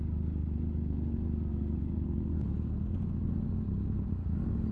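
Motorcycle engine running steadily while riding, a low even engine note with no change in speed.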